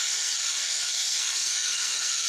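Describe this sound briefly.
A steady, loud hiss that does not change.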